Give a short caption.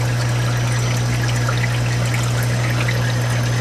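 Steady trickling and pouring of water in a saltwater aquarium's sump and refugium, over a constant low hum.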